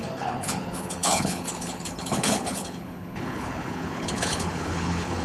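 Wire pet cage rattling: a sharp metallic clink at the start, then three lighter jangles of wire about a second apart, over a low steady hum.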